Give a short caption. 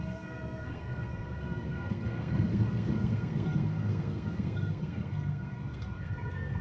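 Metrolink passenger train's bilevel coaches rolling past, a steady low rumble with faint steady whining tones above it.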